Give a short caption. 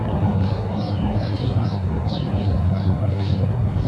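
Small birds chirping.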